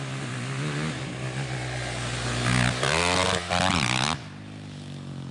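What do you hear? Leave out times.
KTM 450 SX quad's single-cylinder four-stroke engine being ridden hard, revving up and dropping back again and again as the rider works the throttle through the gears.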